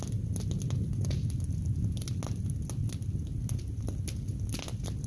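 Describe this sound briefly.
Log campfire burning, with irregular sharp crackles and pops from the burning wood.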